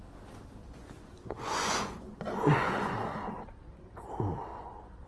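A person gasping and breathing hard: a sharp breathy inhale about one and a half seconds in, then a louder voiced gasp falling in pitch, and a shorter falling gasp near the end.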